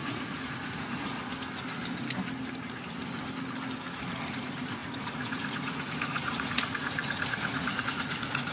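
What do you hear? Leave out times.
OO-gauge model freight train running on the layout's track: a steady motor hum and wheel rumble that grows louder as the wagons pass close, with three sharp clicks.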